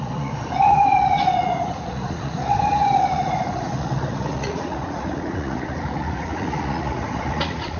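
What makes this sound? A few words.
siren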